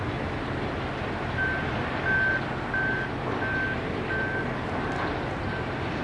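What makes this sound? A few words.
reversing alarm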